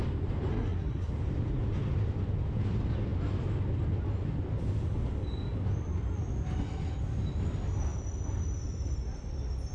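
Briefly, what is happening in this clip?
MEMU electric train running along the track, heard from an open coach doorway: a steady rumble of wheels on rails with clicks at the rail joints.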